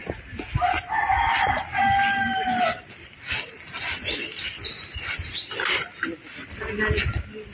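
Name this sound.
rooster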